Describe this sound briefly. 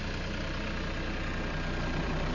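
TAFE 7250 DI tractor's diesel engine running steadily, run for a sound check.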